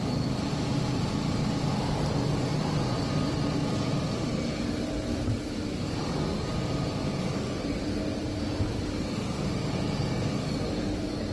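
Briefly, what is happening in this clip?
Band saw paper-log cutting machine running steadily: a constant machine hum with one steady tone, and a few brief sharp knocks along the way.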